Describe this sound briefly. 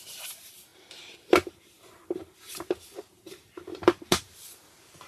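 Handling sounds while a humidifier is set up and its cable plugged into a car's power socket: scattered clicks, knocks and rustling.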